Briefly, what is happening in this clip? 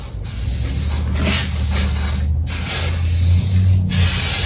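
An aerosol can of WD-40 hissing in a series of sprays with short breaks between them, misting the inside of engine cylinder bores to protect them from rust.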